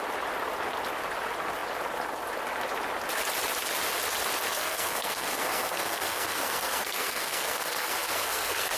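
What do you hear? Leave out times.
Steady rain falling, a soft even hiss with scattered small drips.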